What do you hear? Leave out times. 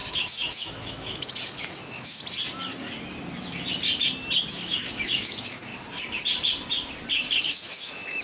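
A steady, fast-pulsing high insect trill.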